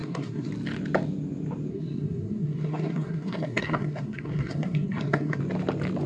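Wet hands squeezing and rubbing a bar of Sehat red soap in thick lather: wet squishing of the foam with many sharp little pops and crackles, over a low steady hum.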